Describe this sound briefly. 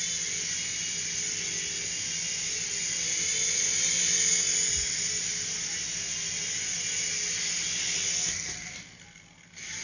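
Small electric RC helicopter's motor and rotor blades whirring steadily, the pitch wavering up and down with the throttle.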